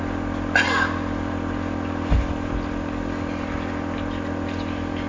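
Steady low hum, with a short rustle about half a second in and a soft low thump about halfway through.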